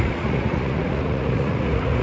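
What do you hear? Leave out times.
Engine and road noise of a moving vehicle heard from inside its cabin: a continuous rumble and hiss with a low engine hum that shifts in pitch a few times.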